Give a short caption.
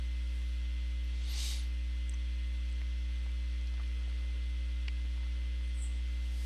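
Steady low electrical hum, like mains hum picked up in the recording.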